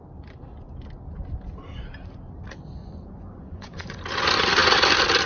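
Hydraulic floor jack being let down: a few faint clicks of the handle, then about four seconds in a loud hiss lasting about a second and a half as the release valve is opened and the car lowers.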